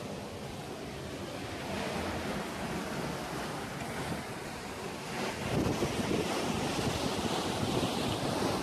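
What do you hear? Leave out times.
Sea waves breaking and washing over rocks at the foot of a cliff, with wind buffeting the microphone.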